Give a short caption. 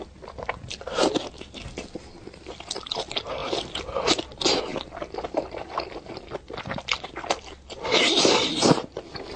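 Eating sounds from a whole cooked octopus: repeated biting and chewing.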